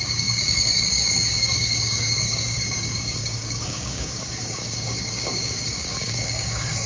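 Insects trilling in a steady outdoor chorus, growing louder toward the end, over a faint low hum.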